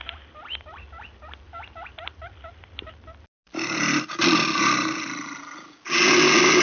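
Short, high rising chirps, about three or four a second, over a low rumble; then two loud, harsh calls from a large animal, each lasting about two seconds and fading out.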